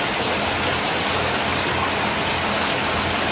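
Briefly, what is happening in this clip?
Steady rain: a dense hiss of falling water with many small, quick drop ticks, holding even throughout.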